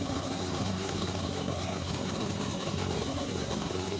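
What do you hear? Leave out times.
ENJOMOR 10cc Whippet single-cylinder four-stroke flathead (side-valve) model engine, water-cooled and petrol-fuelled, running steadily at high speed, around 6000 rpm.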